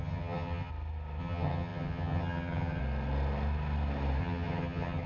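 Rally buggy's engine running steadily at low revs, heard from inside the cabin.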